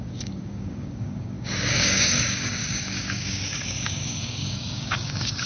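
The lit fuse of a small Brothers Pyrotechnics 'Sliver of Silver' fountain catching about one and a half seconds in, then hissing steadily as it spits sparks.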